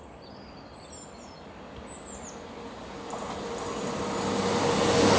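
Jet noise from the four engines of a climbing Boeing 747-400 freighter, a steady rumble that grows steadily louder. Small birds chirp faintly in the first half.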